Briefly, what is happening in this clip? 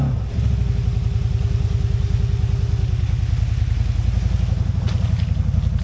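CFMOTO ZFORCE 950 HO Sport side-by-side's engine running under throttle.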